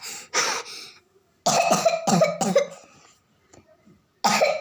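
A child coughing in three short bouts, with a quiet pause before the last one.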